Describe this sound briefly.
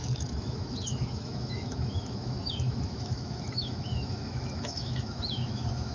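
Outdoor insect chorus: a steady high-pitched trill of insects, with scattered short bird chirps and a faint low hum.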